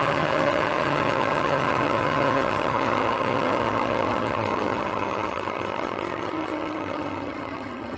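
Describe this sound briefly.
Sur-Ron X electric dirt bike's motor and drivetrain whining under way on pavement, over wind and tyre noise.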